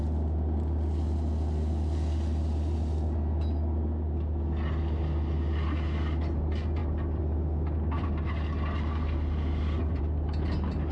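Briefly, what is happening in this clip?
A heavy engine running steadily at an even speed, with scattered short clicks, knocks and scrapes over it.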